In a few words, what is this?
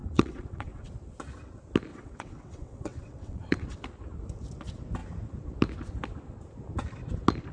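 ball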